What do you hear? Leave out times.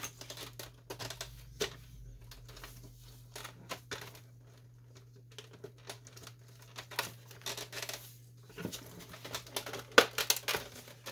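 Plastic housing parts of a Canon Pixma MP560 inkjet printer being handled and unclipped by hand: a string of irregular clicks, snaps and light scrapes.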